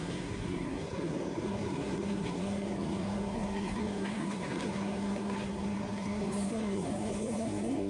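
Small electric screw oil expeller running while pressing seeds: a steady motor-and-gearbox hum with a low drone, a few light clicks, and a high hiss coming in near the end.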